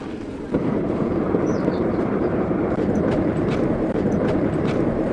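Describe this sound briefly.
Charcoal forge fire under forced air, a steady rushing noise as an axe head heats in the coals, with faint crackles from the burning charcoal.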